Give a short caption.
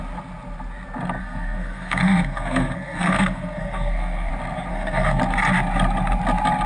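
Water rushing and spray hissing off a foiling sailboat at speed, with a few sharp knocks.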